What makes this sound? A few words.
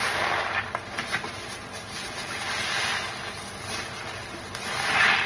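sponge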